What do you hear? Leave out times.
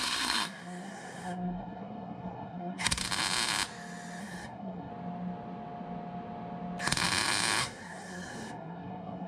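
MIG welder tack-welding a steel rocker top into place.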